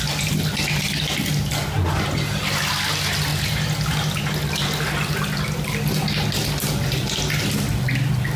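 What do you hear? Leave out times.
Bathwater sloshing and splashing as a person lying in a filled tub moves about, with small drips and trickles throughout.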